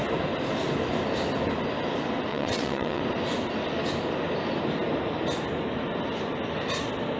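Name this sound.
metro train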